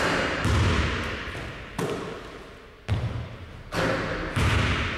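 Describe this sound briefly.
A basketball thudding on a hardwood gym floor, hitting the rim and being caught and passed during repeated shooting.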